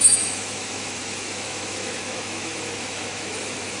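Steady ventilation hum in a small room, with one short, sharp metallic clink about a quarter second in as test clips are handled.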